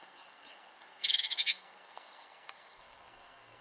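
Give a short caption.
Bearded reedlings calling: a string of short, high calls, many dipping in pitch.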